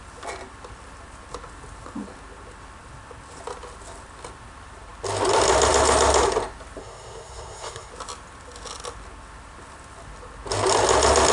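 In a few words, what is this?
sewing machine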